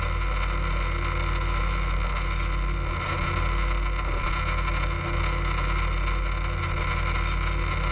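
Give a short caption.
Boat motor running at a steady speed, a constant drone with a heavy low rumble.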